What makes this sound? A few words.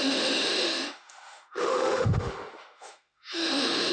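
breathing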